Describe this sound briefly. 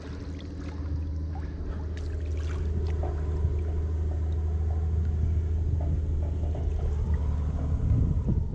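Lake water sloshing and lapping around a person standing in it at the bank, with small splashes and knocks against the wooden bank edging over a steady low hum.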